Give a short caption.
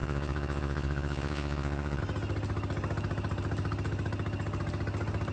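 Inboard engine of a small outrigger fishing boat running steadily under way, a constant low drone.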